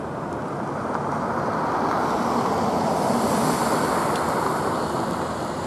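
Rushing noise of a passing vehicle, swelling slowly to its loudest about three and a half seconds in and then fading again.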